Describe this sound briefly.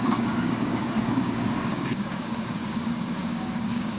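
Amtrak F40PH diesel locomotive arriving at the station with its engine running.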